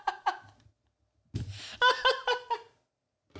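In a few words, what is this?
laughter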